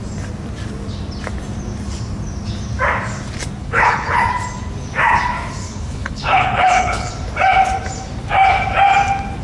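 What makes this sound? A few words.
monkey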